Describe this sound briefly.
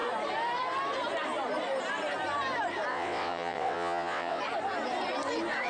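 Crowd of schoolchildren talking and calling out all at once, many overlapping voices at a steady loud level.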